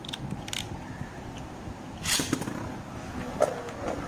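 Beyblade Burst top (Xeno Xcalibur) launched into a plastic stadium with a sharp rip of the launcher about two seconds in, after a few light clicks of the launcher being readied. It then spins in the stadium, knocking against the rim a couple of times near the end.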